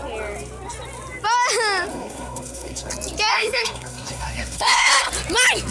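Young children shrieking and squealing excitedly in high-pitched cries, loudest about one and a half, three and a half and four and a half seconds in, over a steady low hum.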